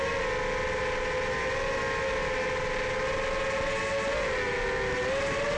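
FPV racing quadcopter's four Racerstar BR2205 2600KV brushless motors spinning three-blade Dalprop Cyclone props, a steady whine of several close tones. The pitch sags and recovers with the throttle about four seconds in.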